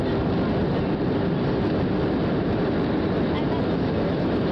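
Steady, loud cabin noise of an Airbus A320 in flight, heard from inside the cabin: engine and airflow noise, with a faint steady hum running under it.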